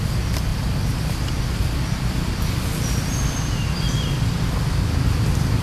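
Outdoor forest ambience: a steady low rumble under a faint, even insect buzz, with a few short bird chirps about three to four seconds in.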